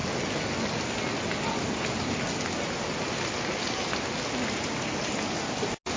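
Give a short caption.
Heavy tropical rain pouring down in a steady, dense hiss, splashing on leaves, roofs and a puddled concrete yard.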